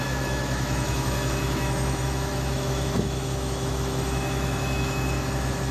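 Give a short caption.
Diesel engine of a UD Quester CWE 280 concrete mixer truck running steadily close by.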